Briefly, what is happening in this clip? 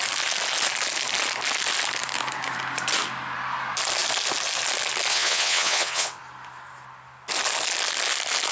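Plastic and foil candy wrappers and gummy packets crinkling as a hand rummages through a box of wrapped sweets.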